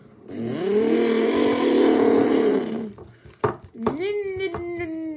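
A person's voice imitating a car engine: a raspy rev that climbs and holds for about three seconds, a couple of sharp clicks, then a second engine sound that rises and slowly drops away.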